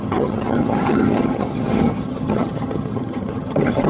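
Cardboard snack box being handled, with irregular rustles and light taps and one sharp knock about three and a half seconds in.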